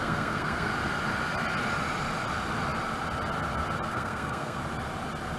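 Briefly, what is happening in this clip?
Motor scooter riding along at steady speed: engine running with a steady whine, under wind rushing over the microphone.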